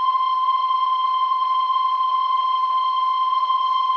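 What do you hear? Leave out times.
Weather radio broadcast of an emergency alert: two short buzzy data bursts of the SAME alert header.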